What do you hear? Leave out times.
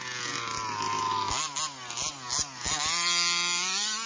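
Rovan Q-Baja RC buggy's 29cc two-stroke petrol engine revving, climbing in pitch.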